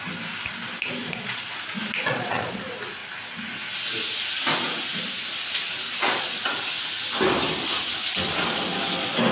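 Meat sizzling steadily in a ridged grill pan over a gas burner, the hiss getting louder about three and a half seconds in, with scattered clinks and knocks of utensils and pans.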